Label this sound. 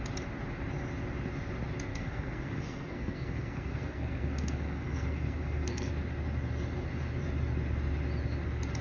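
computer mouse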